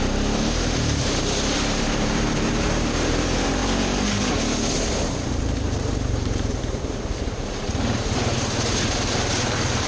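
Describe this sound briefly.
Honda ATV engine running under throttle while riding, with tyre and wind noise over it.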